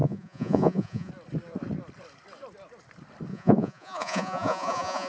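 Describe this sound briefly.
Young people's voices calling and shouting in the open, with wind rumbling on the microphone.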